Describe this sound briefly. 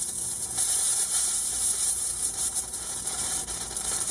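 Electric arc between carbon rod electrodes in a homebuilt arc furnace, running at about 5 A and partially melting a small steel screw, with a steady hiss and crackle.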